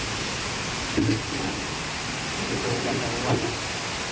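Heavy tropical downpour: a steady, dense hiss of rain. Two brief louder sounds stand out, one a little over a second in and one about three and a half seconds in.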